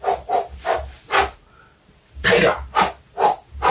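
A person making a run of about eight short, breathy vocal noises, like sniffs or stifled snickers. Four come close together, then the loudest follows after a short gap, then three more.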